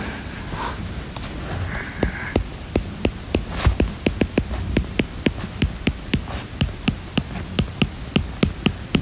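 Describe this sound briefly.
Stylus tip tapping and clicking on a tablet's glass screen while tick marks and numbers are written.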